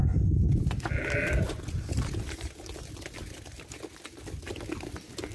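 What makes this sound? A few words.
sheep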